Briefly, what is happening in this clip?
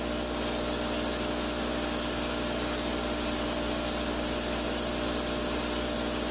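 Aquarium pump running: a steady mechanical hum with a hiss beneath it.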